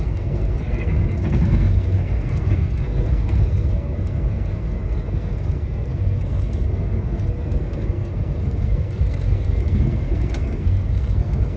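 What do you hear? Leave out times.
Steady low rumble of a VIA Rail passenger train rolling along at an even speed, with faint light clicks now and then.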